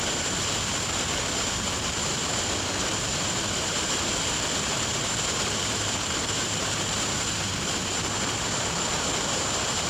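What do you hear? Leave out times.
Steady rush of freefall wind buffeting a skydiver's helmet-mounted camera microphone, a constant hiss over a deep rumble.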